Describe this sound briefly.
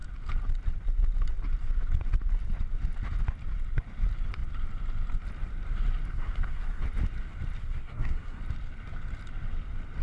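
Wind buffeting the microphone of a handlebar-mounted camera on a mountain bike riding down a rough dirt singletrack, with a steady low rumble and many small clicks and rattles from the bike going over bumps.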